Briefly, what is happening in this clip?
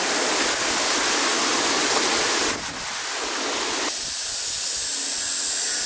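Storm-surge floodwater rushing and churning out of a drainage culvert, a loud steady wash of water.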